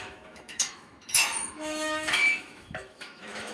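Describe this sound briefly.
A galvanised steel kissing gate being swung and pushed through.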